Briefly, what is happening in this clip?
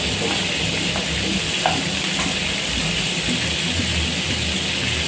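Chicken frying in a pan of oil with a steady sizzle, browning until crisp.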